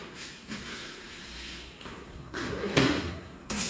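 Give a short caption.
Plastic protective film crinkling and rustling as it is peeled off a race car's body panels, with a few knocks.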